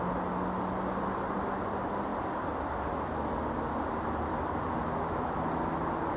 Bluebell Road, Southampton, UK - 005 Cars passing at night